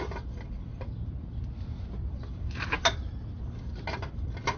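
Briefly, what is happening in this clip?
Metal hand tools clicking, knocking and scraping against parts under a minivan, with several sharp knocks spread through, over a steady low rumble.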